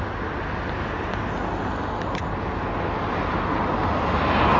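Steady outdoor road-traffic noise, growing louder in the last second as a vehicle approaches.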